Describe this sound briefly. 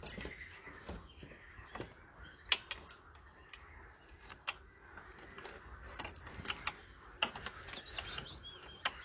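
Irregular clicks and light knocks of metal and plastic as a new rear shock absorber is worked by hand up into its upper mount on a Honda Dio scooter's frame, with birds calling now and then.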